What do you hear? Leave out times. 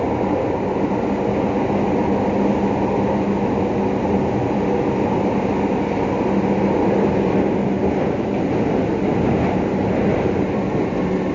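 Elevated metro train heard from inside the carriage while running along the track.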